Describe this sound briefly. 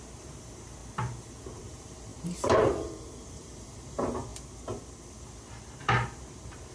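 Several short knocks and clunks of a spice jar and a wooden cutting board being put down and picked up on a kitchen counter.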